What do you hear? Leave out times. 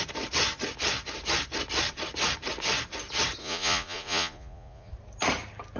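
Rapid, rhythmic scraping strokes of food being worked by hand, in several stretches.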